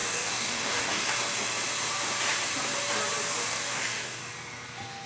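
Loud rushing hiss of blown air from a blow dryer, the kind barbers use to clear cut hair from a fade. It fades away about four seconds in.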